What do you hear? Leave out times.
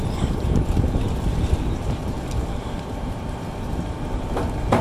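Airliner jet engines heard across the airfield.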